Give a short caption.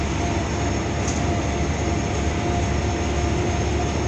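Interior noise of a Volvo B12BLEA articulated bus under way: its diesel engine running steadily beneath road and tyre noise.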